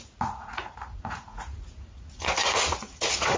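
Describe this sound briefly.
Scissors snipping through printed paper, with paper rustling and crinkling as the cut-out is handled.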